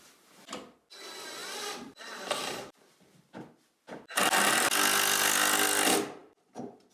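A power drill runs steadily for about two seconds past the middle. Before it come a shorter whir and a few knocks on wood.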